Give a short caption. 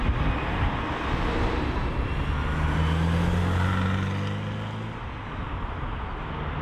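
Cars driving around a roundabout and pulling away, among them a Porsche 944 with its four-cylinder engine.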